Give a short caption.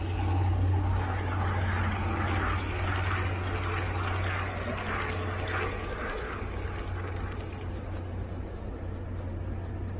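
Garden-scale model train running on outdoor track: a steady low hum.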